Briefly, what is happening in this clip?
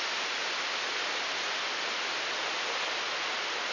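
A steady, even hiss with a faint, thin high whine above it. No bird call or wingbeat stands out.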